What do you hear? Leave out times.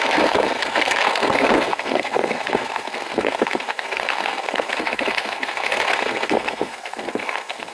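Nylon shell-suit jacket and trousers flapping in strong wind, a dense, rapid crackle of fabric snapping.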